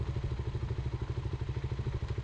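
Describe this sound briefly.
Suzuki Raider R150 Fi motorcycle's single-cylinder four-stroke engine running at a steady speed, with no revving.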